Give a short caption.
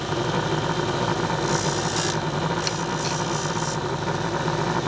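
Small bench-top disc sander's motor running steadily while the head of a stainless steel bolt is pressed to the disc to polish it.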